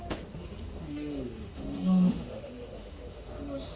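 Men's voices talking in the background, with one loud, short held vocal call about two seconds in. Two sharp knocks near the start.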